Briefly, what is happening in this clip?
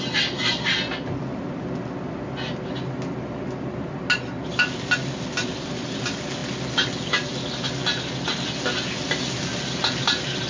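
Dried shrimp, garlic and chili sizzling in hot oil in a wok, being fried first to bring out the shrimp's aroma. A spatula scrapes and knocks against the wok over and over as they are stir-fried.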